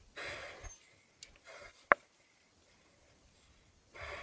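A person's heavy breathing, three hard breathy exhales, from the strain of walking and holding a heavy motorcycle down a slippery slope by hand. A single sharp click about two seconds in is the loudest sound.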